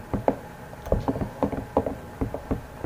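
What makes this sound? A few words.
spoon stirring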